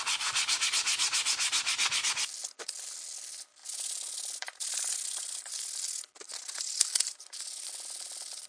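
Sandpaper rubbed by hand over a small wooden block: quick, even strokes for about three seconds, about six a second, then longer passes with short breaks, stopping near the end.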